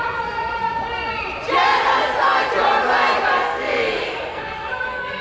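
A group of protesters chanting and shouting together, many voices at once, growing louder about one and a half seconds in.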